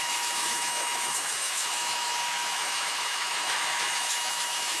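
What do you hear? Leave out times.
High-velocity pet dryer blowing air through its hose and nozzle onto a wet dog's coat: a steady airy hiss with a steady whine from the blower motor.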